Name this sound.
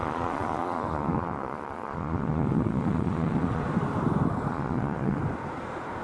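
crossing bell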